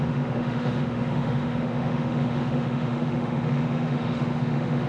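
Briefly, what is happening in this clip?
Steady low mechanical hum from an unseen motor or appliance.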